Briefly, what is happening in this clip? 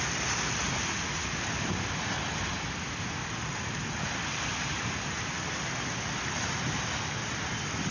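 Sea surf washing steadily against a rocky shore, with wind rumbling on the microphone.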